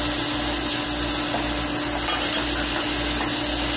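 Butter foaming and sizzling in a stainless frying pan around a frying egg, with a steady hum underneath. A metal spoon clinks lightly against the pan about two seconds in.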